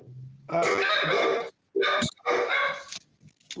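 A dog barking in several loud bursts through a meeting participant's unmuted microphone on a video call.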